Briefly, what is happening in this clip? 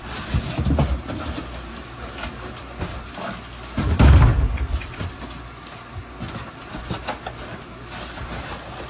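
Unboxing noise: a cardboard box and molded pulp packing being handled, with several heavy thumps as the heater is pulled out and set on the bench.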